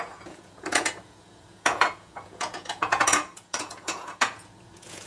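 White ceramic serving bowls being set down and shifted on a granite countertop: a series of short clinks and knocks, busiest around two and a half seconds in.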